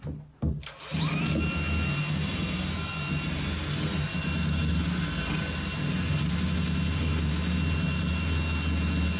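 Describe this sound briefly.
Cordless drill spinning a wire cup brush against the threaded end of a shower arm to scour it clean.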